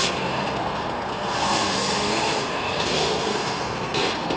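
Dirt bike engines on a motocross track revving, their pitch rising and falling over a steady drone.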